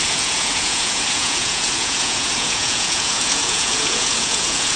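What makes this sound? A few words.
waterfall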